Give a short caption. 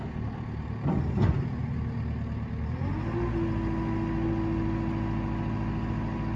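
A JCB 270 skid steer loader's 74 hp JCB diesel engine is running.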